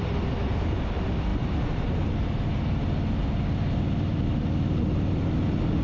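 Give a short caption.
Harley-Davidson Fat Boy Lo's V-twin engine running steadily at cruising speed, with wind rush over the microphone.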